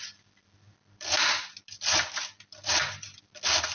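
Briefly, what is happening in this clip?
Kitchen knife chopping a bunch of fresh spinach stalks on a plastic cutting board.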